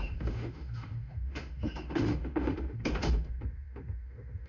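A bedroom door being pulled open, with knocks and footsteps on a wooden floor as someone walks out; the two loudest knocks come about two seconds in and again a second later.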